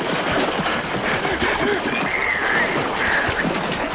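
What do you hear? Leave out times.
Film soundtrack of a shark attacking a man on a boat.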